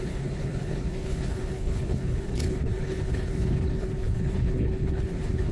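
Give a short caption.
Distant diesel locomotive hauling a car shuttle train approaching, heard as a steady drone under a gusty low rumble of wind on the microphone.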